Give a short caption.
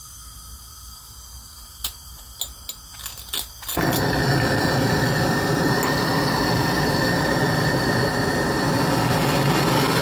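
Several sharp clicks.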